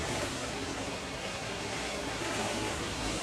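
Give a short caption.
Empty coal hopper cars rolling past on the rails, a dense steady clatter of wheels on rail that sounds like every wheel has a flat spot.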